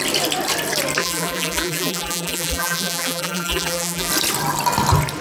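Water running from a tap into a sink, with splashing and dripping.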